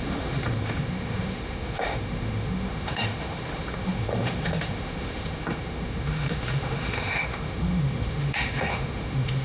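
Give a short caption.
Chewing of soft lasagna.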